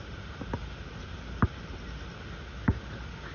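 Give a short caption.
A basketball being dribbled on an asphalt court.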